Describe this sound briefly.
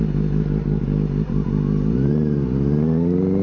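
Benelli 600i's inline-four engine under way.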